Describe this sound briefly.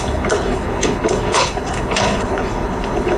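Scattered metallic clicks and clinks of hand tools on a Honda CT70's magneto flywheel as a flywheel puller is fitted and worked onto it.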